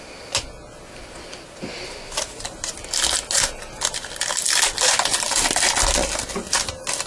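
Foil wrapper of a Topps Finest baseball card pack being torn open and crinkled by hand: a single sharp click about half a second in, then a long stretch of crackling rips, loudest in the middle.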